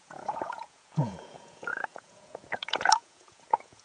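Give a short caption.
Underwater sounds.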